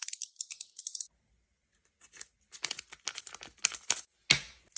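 Paper sheet being handled and crinkled: a run of short, scratchy rustles, a pause of about a second, then more rustling, fullest near the end.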